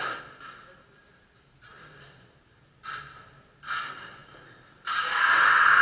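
Sounds of a sabre fencing lesson: a string of about five separate sharp hits, each fading quickly, over the first four seconds, then a louder, longer noisy sound starting about five seconds in.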